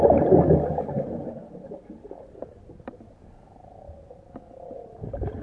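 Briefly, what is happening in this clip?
Underwater sound of a diver in an IDA-59M breathing apparatus.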